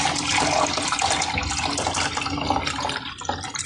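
Milk poured in a steady stream from a pot into a stainless steel stockpot of hot piloncillo-and-cinnamon water, splashing and gurgling; the pour slowly tapers off toward the end.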